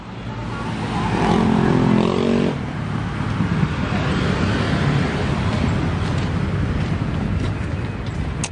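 Road traffic: a steady noise of cars passing on a busy multi-lane road. One vehicle's engine note stands out briefly about two seconds in.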